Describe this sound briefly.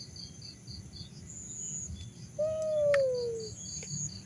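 Stray tortoiseshell cat meowing.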